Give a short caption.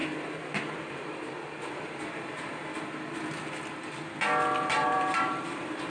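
Milk boiling in a metal pan under a steady hiss and hum, with a metal ladle knocking and scraping against the pan several times.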